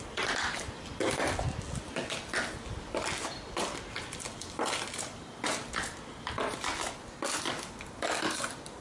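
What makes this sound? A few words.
footsteps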